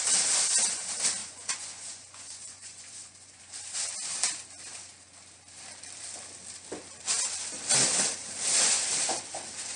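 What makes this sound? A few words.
plastic parts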